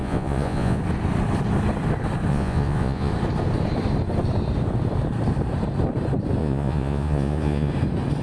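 Keeway K-Light 202 motorcycle engine running steadily while riding along, with wind rushing over the microphone.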